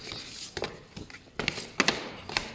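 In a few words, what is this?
tissue paper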